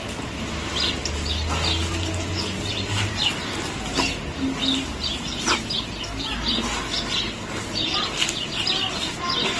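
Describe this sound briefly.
Hands working flour and water into bread dough in a large aluminium bowl: soft rubbing and squelching. Small birds chirp throughout.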